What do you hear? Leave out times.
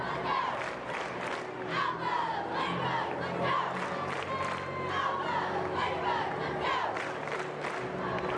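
Basketball crowd in an arena cheering and yelling, with many hands clapping throughout.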